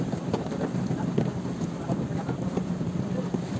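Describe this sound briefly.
Outrigger fishing boat's engine running with a steady hum, with water splashing and rushing along the hull and outrigger.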